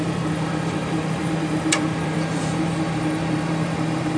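Steady hum of ventilation fans in a powered-up Boeing 737 MAX flight deck, with one sharp click about two seconds in.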